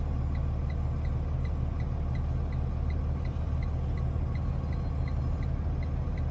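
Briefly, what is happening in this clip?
Semi-truck diesel engine idling steadily, heard from inside the cab.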